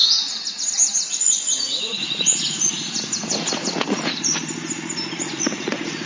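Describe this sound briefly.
Birds chirping and calling on and off over a steady high-pitched insect drone.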